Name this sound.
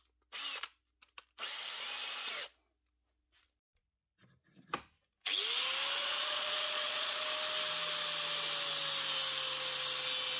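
angle grinder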